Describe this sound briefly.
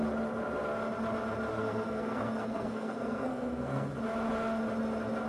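Cold saw (coolant-fed circular metal saw) cutting 4 inch by 3/8 steel flat bar, its blade due for changing.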